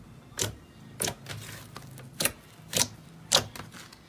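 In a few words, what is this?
slime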